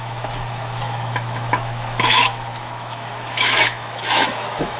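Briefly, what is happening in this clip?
Bricklayer's steel trowel scraping and tapping on brick and mortar in short, irregular strokes, over a steady low hum.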